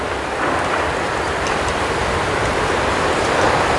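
Steady outdoor rushing noise, growing slightly louder, with no distinct events.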